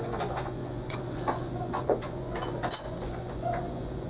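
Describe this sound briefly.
Scattered sharp metal clicks and knocks from a welded motorcycle wheel hub being handled and set in a stationary lathe chuck.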